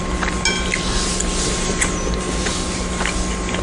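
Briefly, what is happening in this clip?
Close-miked chewing of a mouthful of lobster ravioli in lemon butter sauce, with scattered short wet mouth clicks, over a steady hum.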